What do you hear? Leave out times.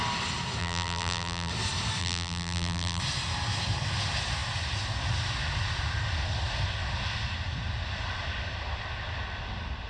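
Boeing 777-200ER's two jet engines at takeoff power during the takeoff roll: a steady whine over a deep rumble that grows louder as the airliner passes.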